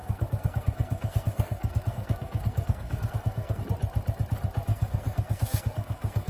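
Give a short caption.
Hero Honda motorcycle's single-cylinder four-stroke engine idling with an even, rapid exhaust beat.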